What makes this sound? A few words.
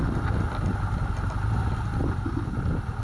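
motorcycle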